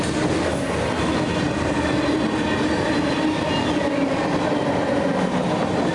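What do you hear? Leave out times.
Freight cars of a passing train rolling by: a steady, loud rumble and clatter of steel wheels on the rails.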